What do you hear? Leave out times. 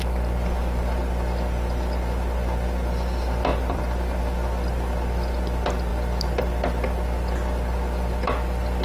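Steady electric hum of a submersible aquarium pump running in the tank.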